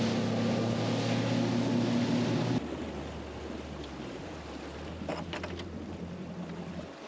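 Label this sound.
outboard motor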